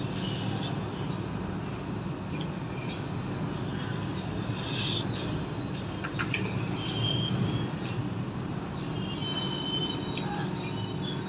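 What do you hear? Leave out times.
Eating with the fingers: rice and fish curry squished and mixed by hand on a steel plate.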